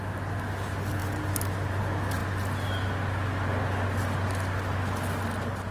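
A steady low mechanical hum with a hiss over it, like a running motor, dropping away near the end.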